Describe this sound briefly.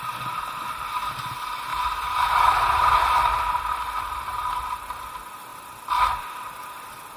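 Skis sliding and scraping over hard, icy snow.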